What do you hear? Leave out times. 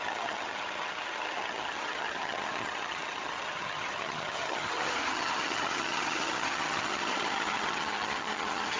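Diesel engine of a heavy tractor truck hauling a loaded low-loader trailer, running slowly through a tight hairpin.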